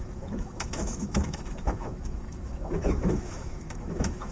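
Wind rumbling on the microphone aboard a small boat, with a few sharp knocks and clicks from the boat or fishing gear.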